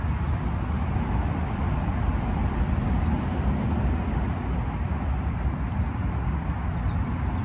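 Steady low rumbling background noise, with no distinct sounds standing out.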